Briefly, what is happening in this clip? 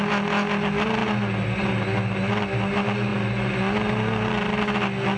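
Quadcopter drone's electric motors and propellers whining steadily in flight, heard up close.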